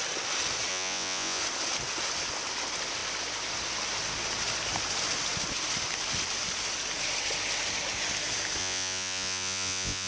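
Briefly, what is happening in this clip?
Raindrops ticking on a car's windshield, with one sharp knock.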